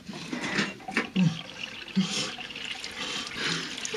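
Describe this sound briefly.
Tap water running into a sink and basin as a head of hair is washed under it, with splashing. Several short, falling cries from a person are louder than the water.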